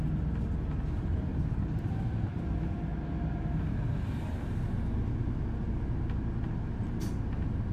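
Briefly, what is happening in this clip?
Volvo B7RLE bus running along the road, heard from inside the passenger saloon.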